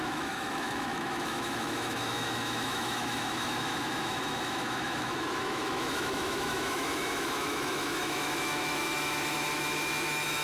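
Bike engine running loudly at a standstill with a steady high whine. A second whine rises slowly in pitch from about six and a half seconds in as the bike begins to shake.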